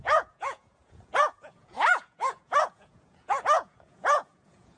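Corgi barking repeatedly: about ten short, high-pitched barks, each rising and falling in pitch, with short gaps between them.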